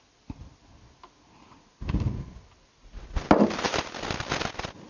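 Handling noise from Ethernet cables and a small plastic router: a few light clicks, a rustle about two seconds in, then a louder stretch of crackling rustle from about three and a half seconds as a cable is plugged into the router.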